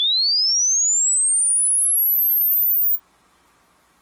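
SpectraFoo software signal generator playing a five-second linear sine sweep from 20 Hz to 20 kHz. A single pure tone at a steady level climbs from the upper midrange into the highest treble, its rise slowing as it goes. It cuts off sharply a little after three seconds in.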